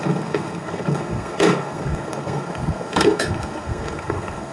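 Small paint bottles being handled on a workbench: five sharp clicks and knocks of glass or plastic against the desk and each other, the loudest about one and a half seconds in and two close together past the three-second mark.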